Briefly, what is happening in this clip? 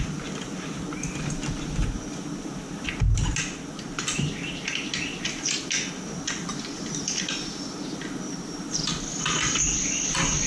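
Small hand tools clicking and tapping on the motorcycle, including a 1/4-inch drive ratchet, in scattered short clicks.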